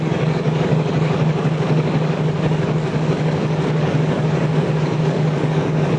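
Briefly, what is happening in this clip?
Small rail vehicle running steadily along a track, with a constant motor hum and a fast, even clatter of wheels on rail.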